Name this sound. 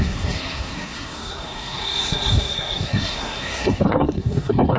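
RC jet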